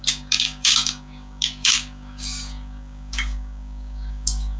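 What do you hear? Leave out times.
Irregular, scattered clicks of a computer mouse and keyboard keys at a desk, over a faint steady low hum.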